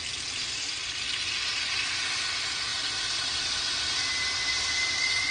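Soft, steady high-pitched hiss in an ambient meditation soundtrack. A faint steady high whistle tone comes back about four seconds in.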